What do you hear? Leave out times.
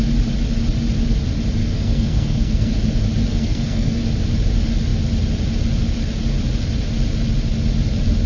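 Car driving on a rain-soaked road heard from inside the cabin: steady low road and engine rumble with a constant hum, and the hiss of tyres on wet pavement and rain.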